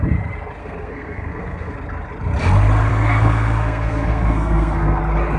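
Engine of heavy road-paving machinery running, coming in louder about two seconds in with a steady low hum.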